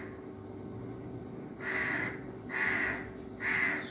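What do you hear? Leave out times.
A crow cawing.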